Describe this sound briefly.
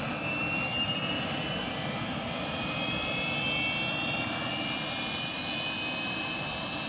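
F-16 fighter jet engine starting up on the ground: a loud, continuous jet rush with high whines that climb slowly in pitch.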